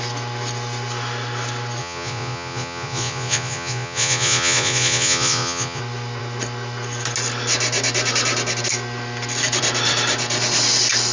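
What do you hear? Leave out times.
Flat honing stone rubbed back and forth against a small steel part of an Uberti 1862 Police cap-and-ball revolver, to smooth it. The strokes come in several gritty bouts with pauses between, over a steady low hum.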